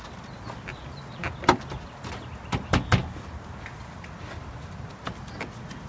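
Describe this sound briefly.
A handful of short clicks and knocks as a Toyota Tacoma's door trim panel is handled and pressed into place on the door.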